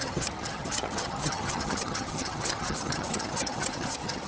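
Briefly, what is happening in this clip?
Willcox & Gibbs chain-stitch sewing machine turned by its hand wheel, stitching through cloth.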